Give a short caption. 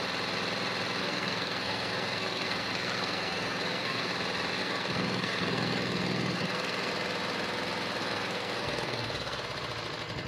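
A 2014 Power Devil lawnmower's 3.5 hp overhead-valve petrol engine idling steadily.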